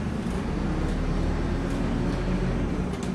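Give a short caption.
Scania N230UD bus's five-cylinder diesel engine running with a steady low drone, heard from inside the lower-deck saloon, with scattered light clicks and rattles.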